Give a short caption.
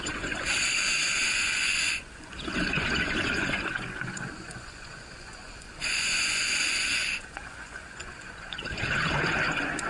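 Scuba diver breathing through a regulator at depth: a steady hiss from the demand valve on each inhale, and a rush of bubbles from the exhaust on each exhale.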